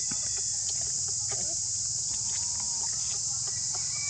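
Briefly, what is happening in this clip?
Steady, high-pitched buzzing of an insect chorus that does not let up, with scattered faint clicks and a few short chirps over it.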